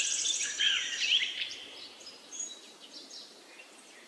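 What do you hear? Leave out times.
Birds singing.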